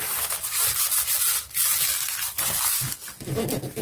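Hands rubbing and smoothing a freshly glued paper image flat onto a kraft card journal cover: a dry, scratchy rustle in several strokes with short pauses between them.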